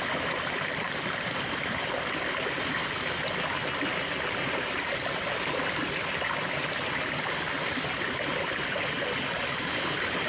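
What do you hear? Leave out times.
A small rocky stream running steadily, water spilling over stones in a little cascade into a shallow pool.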